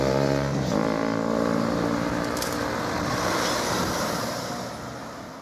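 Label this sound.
vehicle engine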